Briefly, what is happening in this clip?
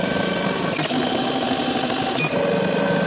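Hobby CNC milling machine's axis motors driving the table from point to point under a dial indicator: a steady machine whine whose tones shift each time a move changes.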